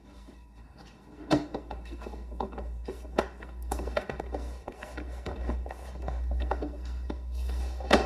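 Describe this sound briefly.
Plastic panels of a Napolly locker box being handled and snapped together: a string of irregular clicks and knocks.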